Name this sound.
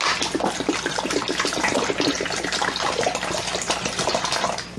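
pouring water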